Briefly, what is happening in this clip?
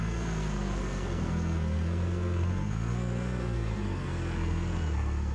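Off-road 4x4's engine running under load as it climbs over rough dirt, its pitch rising and falling with the throttle, heard from the cab. A thin high whine rises and falls alongside it.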